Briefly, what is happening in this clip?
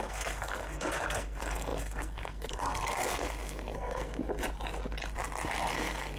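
Close-miked biting and chewing of sugar-crumb-coated fried bread twists: irregular crisp crunches, bunched more densely in stretches.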